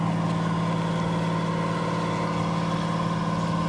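River car ferry's engine running with a steady, even drone as the ferry moves away from the bank.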